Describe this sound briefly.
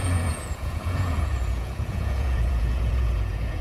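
Heavy diesel dump truck engines running and revving, rising and falling in pitch as the loaded trucks drive and manoeuvre.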